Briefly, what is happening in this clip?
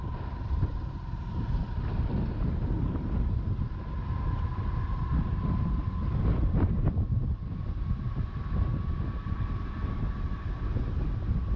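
Wind buffeting the microphone of a moving motorcycle.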